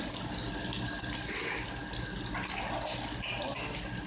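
Samosas deep-frying in a large kadai of hot oil: a steady sizzling hiss with scattered crackles.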